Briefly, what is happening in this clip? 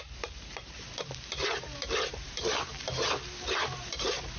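A metal utensil scraping and clinking against an aluminium wok as beef fried rice is stirred and tossed, with repeated strokes at a quick, uneven pace over the sizzle of the rice frying.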